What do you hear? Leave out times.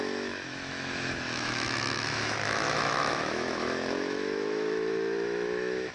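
Onboard sound of a supermoto motorcycle engine under hard acceleration. Its pitch climbs again and again and drops sharply at each gear change or throttle lift, over steady wind rush.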